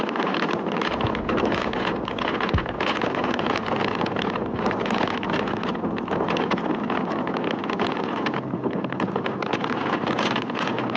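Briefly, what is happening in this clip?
Hurricane-force wind blasting against a phone microphone: a constant rough rushing noise broken by many sharp buffeting gusts, with wind-driven spray and rain.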